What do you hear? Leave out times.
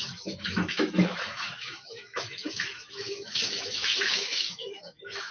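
Water poured from a dipper over a person's head and body, splashing onto a concrete floor, in several pours with short breaks between them.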